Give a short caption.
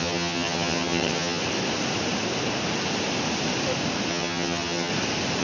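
Mountain river in spate rushing over boulders as churning white water, a loud, steady rush of water with no breaks.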